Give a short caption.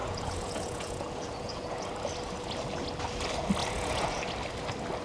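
Elephants splashing and sloshing as they wade, drink and bathe in a waterhole, with water dripping and pouring off them.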